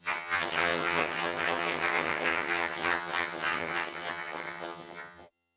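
Audience applauding: dense clapping that starts suddenly just after the start and cuts off abruptly near the end.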